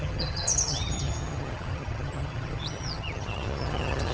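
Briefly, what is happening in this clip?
Male blue rock thrush and meadow bunting singing.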